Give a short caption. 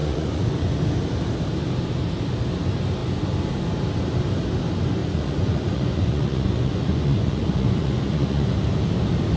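Automatic rollover car wash gantry working over the car, heard from inside the cabin.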